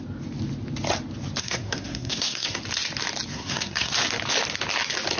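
Foil wrapper of a Pokémon TCG 151 booster pack crinkling and crackling as it is handled and opened, a dense run of small crackles throughout.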